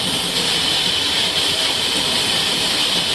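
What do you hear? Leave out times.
Band sawmill blade running through a log on the carriage, sawing it lengthwise with a steady, high hissing whine.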